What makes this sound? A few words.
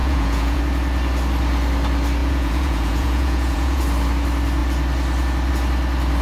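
truck engine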